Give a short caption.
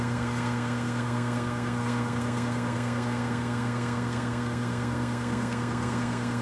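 1984 Kenmore microwave oven running with a steady electrical hum while a Resolve stain stick burns inside.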